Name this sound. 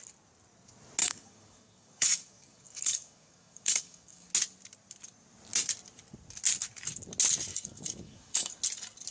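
hammer blows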